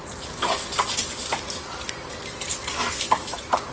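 A dog giving a string of short, soft whining yips, spaced irregularly, as it waits eagerly in front of its handler.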